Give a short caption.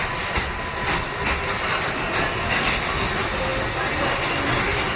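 Steady running noise of a Kawasaki R188 subway car heard from inside the car.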